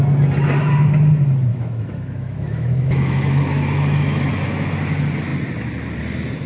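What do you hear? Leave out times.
Diesel engine of a heavy wheel loader with a log grapple, revving up and down repeatedly as it works.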